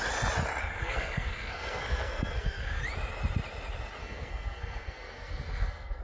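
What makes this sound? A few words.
RC car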